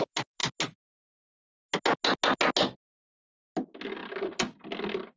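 Small magnetic balls snapping together in quick runs of sharp clicks, about five in the first second and six more a second later. From about two seconds before the end, a continuous grainy rattle of balls rolling and shifting against each other, broken by a couple more sharp snaps.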